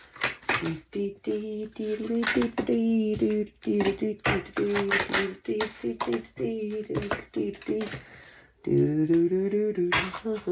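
A woman's voice murmuring under her breath, with sharp clicks of a deck of paper cards being shuffled and flipped by hand. There is a short pause a little before the end.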